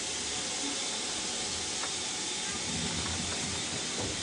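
Steam train hauled by BR Standard Class 4 locomotive 75014 moving off, heard from an open carriage window: a steady hiss with a low rumble from the train underneath.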